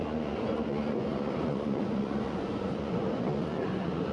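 Medellín Metro electric train moving alongside an elevated station platform, a steady rolling rumble with a low electric hum.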